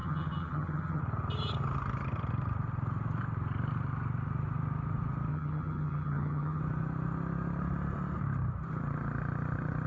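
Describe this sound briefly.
Motorcycle engine running steadily at road speed, heard from the rider's own bike, with road and wind noise.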